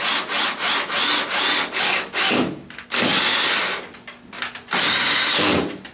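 Cordless drill driving a screw up into a wooden board overhead. It starts with a string of short quick trigger bursts, then runs steadily twice for about a second each. The motor winds down with a falling whine after the bursts and at the end.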